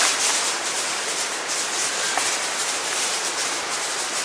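Steady outdoor rustling hiss, strongest high up and flickering unevenly, with no clear single event.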